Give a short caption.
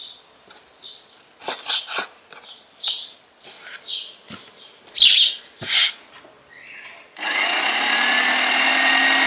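Knife cutting beef on a wooden board in sparse sharp taps.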